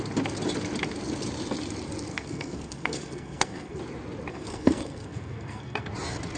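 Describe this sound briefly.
Mobility scooter moving over pavement with a steady low hum and scattered clinks and rattles.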